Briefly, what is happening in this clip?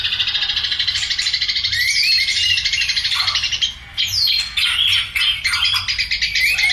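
A white-rumped shama of the black-legged type singing a varied run of sharp whistled notes that swoop up and down, over a constant high chatter.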